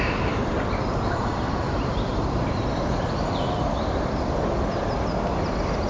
London Rd, Dorchester, UK - Roadside sounds on a Sunday morning
Sitting on the bench by the bridge on London Road, Dorchester, at about 6.25 am.
22 June 2017